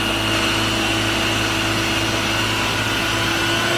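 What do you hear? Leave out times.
Isuzu water tanker truck's engine and water pump running steadily while its roof-mounted water cannon sprays.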